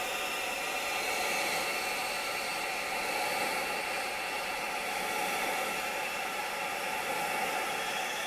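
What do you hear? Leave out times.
Wind-like rushing hiss, mostly high with little bass, that swells and eases slowly.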